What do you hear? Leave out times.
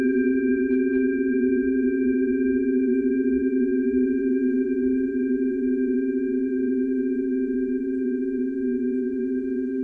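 Singing bowls ringing.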